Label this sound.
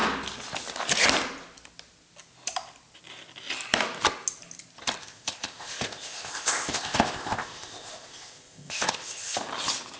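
cardboard box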